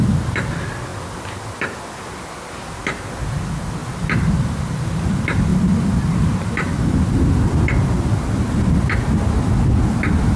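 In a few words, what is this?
ticking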